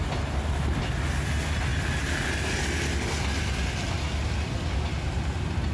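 Passenger train moving away along the track with a steady low rumble, mixed with motorbike traffic starting to cross the level crossing.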